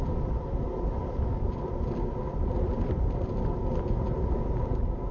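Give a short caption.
Steady wind rush and road noise on a camera mounted on a moving road bike, with tyres rolling on asphalt.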